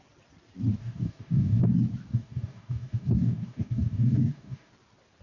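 Microphone handling noise: low thumps and rubbing as a microphone is handled and set up, with two sharp clicks, the second a little over a second after the first.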